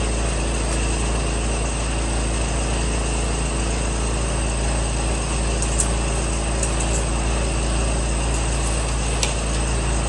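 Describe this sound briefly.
A steady low machine-like hum.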